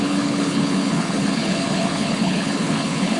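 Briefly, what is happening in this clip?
Bobcat mini excavator's diesel engine running steadily.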